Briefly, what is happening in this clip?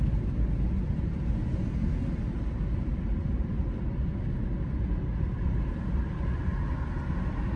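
Car cruising at a steady speed on a paved multi-lane road: steady, low road and tyre noise.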